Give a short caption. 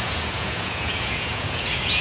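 Outdoor ambience with birds singing over a steady low background noise.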